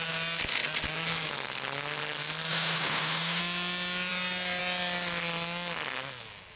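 Corded electric string trimmer running and cutting grass: a steady motor whine over the hiss of the nylon line thrashing through the grass, its pitch dipping briefly about one and a half seconds in. Near the end the motor winds down with falling pitch and the sound cuts off.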